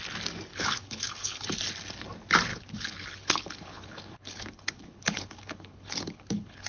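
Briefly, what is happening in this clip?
Hands squishing slime coated in foam beads, a dense run of quick wet crackles and pops.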